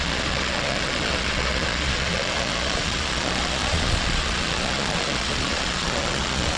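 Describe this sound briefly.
Steady rush of water running down a large sloped, textured fountain wall into a shallow pool, with a few low rumbles of wind on the microphone.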